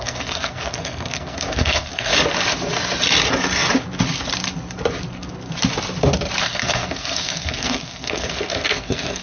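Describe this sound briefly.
Packing paper and plastic wrapping crinkling and rustling as they are pulled out of a cardboard box.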